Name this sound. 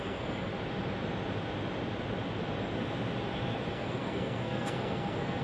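aircraft engine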